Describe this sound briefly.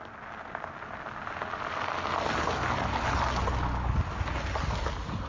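Hyundai Tucson SUV towing a small caravan over a gravel road: tyres crunching on the gravel and engine running.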